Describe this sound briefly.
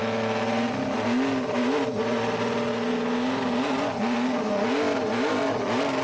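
Six-cylinder racing motorcycle engine spun on a roller starter, firing rapidly and unevenly.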